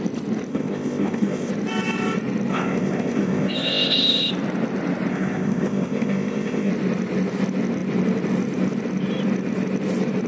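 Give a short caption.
Steady engine and road noise of a car heard from inside its cabin while driving.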